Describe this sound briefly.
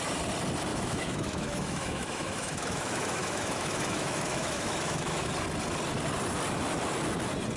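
Kart engine running hard on track.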